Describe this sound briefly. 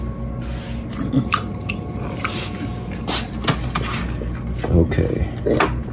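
A dog chewing a piece of raw beef marrow, with scattered small clicks and crunches of its teeth.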